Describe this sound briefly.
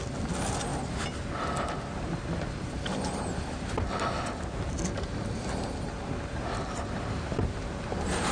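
Irregular knocks, clinks and scrapes of an iron digging bar and shovel working crumbly rock in a mine gallery.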